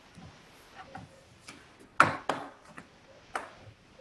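A handful of separate clicks, the loudest a little after two seconds in, over low room hiss.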